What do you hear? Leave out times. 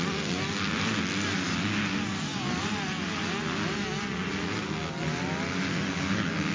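Several motocross bikes' engines racing, their pitch rising and falling as riders rev through corners and past one another.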